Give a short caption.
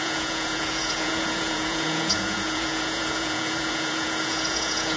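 CNC router spindle running steadily at high speed as a small end mill cuts a slot in a 6061 aluminum plate.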